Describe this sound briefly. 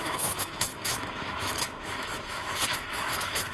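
Valexia espresso machine's steam wand hissing and sputtering in a pitcher of milk, with rapid irregular crackles as its tip draws air in to froth the milk.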